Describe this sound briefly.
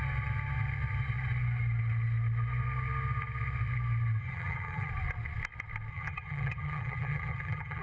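Redline Revolt off-road buggy's engine running steadily while driving on dirt tracks, heard from a camera mounted on the buggy.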